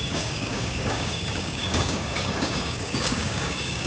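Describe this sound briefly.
Butane gas burner of a handheld thermal fogger running steadily as the machine warms up before fogging: an even rumble and hiss with a faint high whistle.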